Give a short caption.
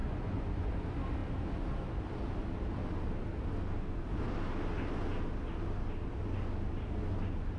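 Ferry's engines running with a steady, loud drone.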